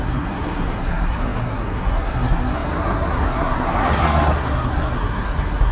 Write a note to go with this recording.
recording on a parking lot under the traffic road